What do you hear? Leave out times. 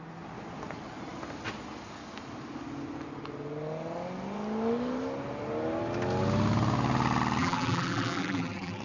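A series of sports cars accelerating hard away one after another, each engine revving up through the gears with its pitch climbing and dropping back at the shifts.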